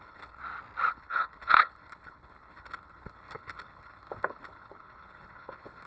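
Cordless drill driving a screw into the metal frame of an elevated dog cot in four short trigger pulses, the last the loudest. A few light clicks follow as the next screw is handled and set in place.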